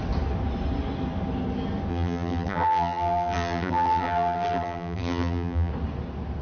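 MTR M-train passenger doors opening: a sharp click as they release, then a two-note door chime sounding twice while the doors slide open, and a knock as they come fully open about five seconds in. The stopped train's equipment hums steadily underneath.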